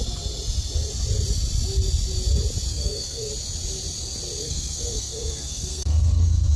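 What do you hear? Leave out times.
Dense, steady, high-pitched insect chorus from the trees.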